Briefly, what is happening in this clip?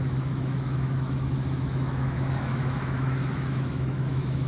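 Steady low machine hum, with crickets and cicadas chirping in the background.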